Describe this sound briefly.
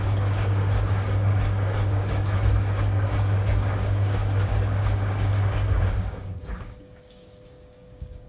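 1960 Constructa K5 front-loading washing machine in its wash cycle: the drum motor hums steadily while water and suds slosh in the turning drum.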